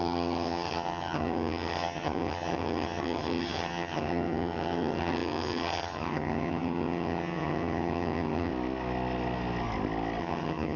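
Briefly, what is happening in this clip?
Trials motorcycle engine heard close up from the handlebars while being ridden. Its pitch rises and falls again and again as the throttle is opened and closed.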